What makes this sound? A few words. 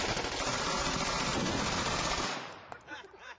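machine gun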